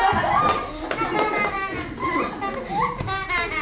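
Many children's voices overlapping at once as a class reacts together, loudest at first and dying down toward the end.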